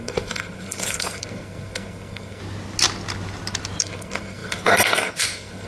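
Metal clinking and clacking as a reciprocating saw and a pair of pliers are handled at the blade end during a blade change: a few light clicks, a cluster of loud clacks about five seconds in, and one more loud clack near the end.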